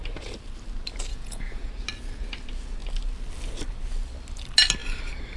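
Close-up sounds of a person chewing and biting bread and a lamb meatball: scattered small wet mouth clicks. About four and a half seconds in comes one sharp clink of cutlery, the loudest sound.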